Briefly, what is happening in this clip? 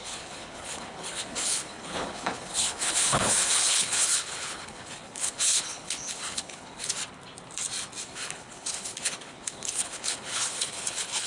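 Razor blade drawn through a flat Styrofoam sheet resting on a board: an irregular scratchy rasping made of many short strokes as the blade follows a traced line.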